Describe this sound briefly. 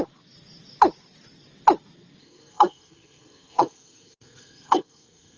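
Watercock calls.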